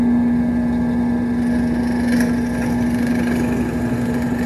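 Benchtop drill press running with a steady motor hum while its twist bit bores a starter hole through a wooden blank for a scroll-saw internal cut.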